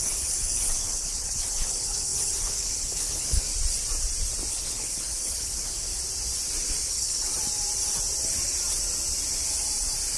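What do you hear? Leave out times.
A steady, high-pitched chorus of insects singing. Under it runs a low rumble with a few soft bumps.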